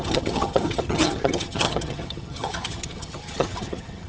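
Irregular light clicks and taps of a 12 mm socket wrench tightening the starter generator's adjustment bolt on a Yamaha G9 golf cart, which locks in the new starter belt's tension.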